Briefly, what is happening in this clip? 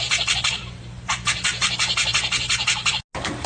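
A toothbrush scrubbing a cockatiel's beak in quick, even strokes.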